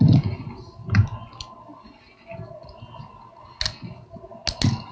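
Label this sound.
clicks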